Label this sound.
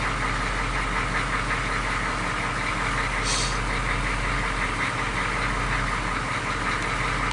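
diesel engine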